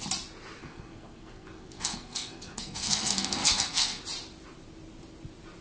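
A Staffordshire bull terrier and a cat scuffling in play: a short scuffle just after the start, then a longer burst of rapid scrabbling and clicking from about two seconds in, peaking near the middle and dying away by four and a half seconds.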